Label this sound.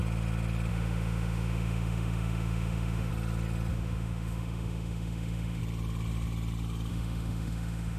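engine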